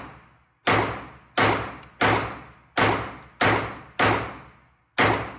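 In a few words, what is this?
pistol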